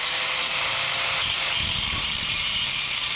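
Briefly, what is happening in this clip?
Electric angle grinder running with its disc pressed against the cut end of a motorcycle's underbelly exhaust pipe, grinding it level. A steady high motor whine sits under a harsh grinding hiss that swells and eases as the disc bites into the metal.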